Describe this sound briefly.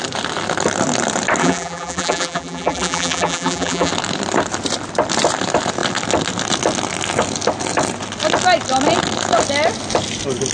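Water spraying onto woven polypropylene earthbags, wetting the damp-soil fill.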